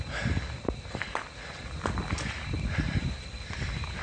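Footsteps of a hiker walking on a dirt path, an irregular run of low thuds with a few sharp clicks.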